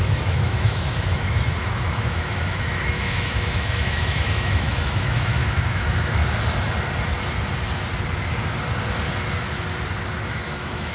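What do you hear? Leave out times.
Jet engines of a Boeing 737-800 (CFM56 turbofans) running at low taxi thrust as it lines up on the runway.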